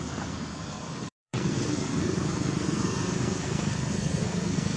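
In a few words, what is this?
traffic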